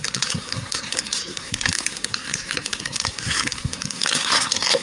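Wood campfire crackling, with irregular sharp snaps and pops.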